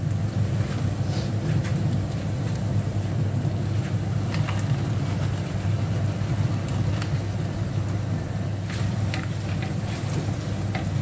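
Tofu cubes frying in a stainless steel skillet as they are tipped in and stirred with a wooden spatula, with scattered scrapes and taps, over a steady low rumble.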